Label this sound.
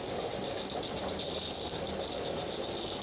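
model steam locomotive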